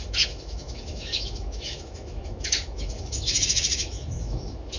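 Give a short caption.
Small wild songbirds chirping and calling in scattered short bursts.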